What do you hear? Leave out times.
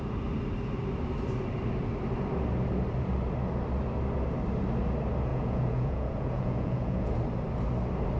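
Singapore MRT train running through a tunnel, heard from inside the passenger car: a steady rumble with a low hum.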